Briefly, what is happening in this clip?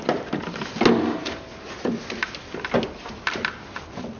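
A plastic coolant expansion tank is handled and pushed into its mount in a car's engine bay: irregular hard-plastic knocks, clunks and rubbing.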